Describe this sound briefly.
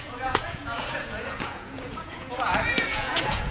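A shuttlecock is kicked back and forth in a đá cầu rally: a string of short, sharp, irregularly spaced foot strikes on the shuttlecock, with players' voices calling around them.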